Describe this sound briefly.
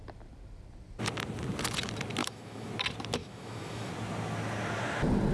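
Clicks and rattles of a 5-inch FPV racing quadcopter being handled.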